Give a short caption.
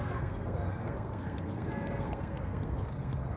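Distant shouts and calls of players across a soccer pitch, short and scattered, over steady background noise.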